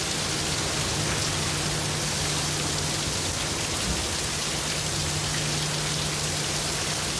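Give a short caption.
Heavy rain pouring steadily onto trees, lawns and pavement in a thunderstorm.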